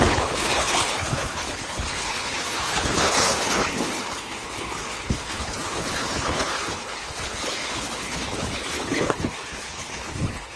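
Small lagoon waves washing and breaking against a rock-lined seawall, swelling every few seconds, with wind buffeting the microphone as a low rumble.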